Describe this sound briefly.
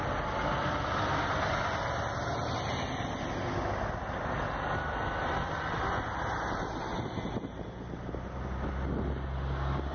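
Diesel semi-truck tractors driving past one after another at low speed.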